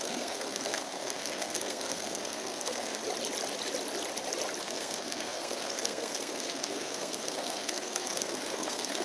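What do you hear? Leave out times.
Shallow, rocky creek running steadily over stones, with a few faint clicks scattered through.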